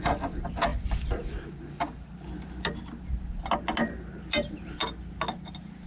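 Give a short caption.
A steel wrench clicking against a nut as it is fitted, turned a short way, lifted off and refitted over and over to thread the nut on.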